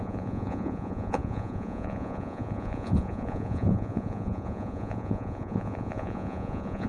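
A steady low rumble inside a car cabin, stopped in rain, with a handful of short thumps and a click. The two loudest thumps, about three and four seconds in, come as the windshield wiper makes one sweep.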